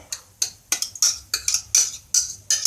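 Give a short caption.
Metal wire whisk scraping and clicking against bowls as thick curd is worked out of a plastic bowl into a glass bowl of semolina: a quick, uneven run of scrapes and clinks.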